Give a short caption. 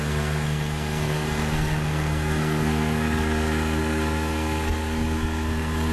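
Small Mercury tiller outboard motor running steadily with the boat under way.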